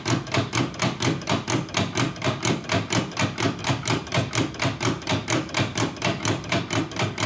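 A 3D-printed plastic watch-escapement clock mechanism ticking steadily on its own: the escape wheel and pallet click in a rapid, even rhythm as the balance wheel swings back and forth.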